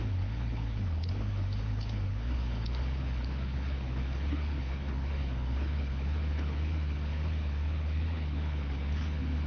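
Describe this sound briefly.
Off-road buggy engine running steadily at low speed.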